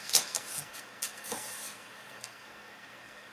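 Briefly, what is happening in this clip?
Workshop handling sounds: a few light clicks and taps.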